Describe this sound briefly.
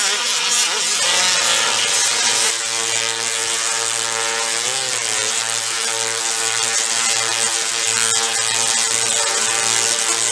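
Tesla coils arcing: a loud buzzing crackle of electric discharges over a pitched hum.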